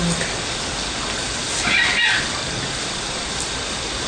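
A dachshund gives two short, high-pitched whimpers in quick succession about two seconds in.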